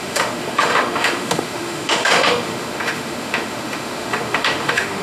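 Irregular small metallic clicks and taps of a spark plug and socket wrench being handled as the new plug is fitted into a small engine's plug hole, with the loudest click a little over one and a half seconds in.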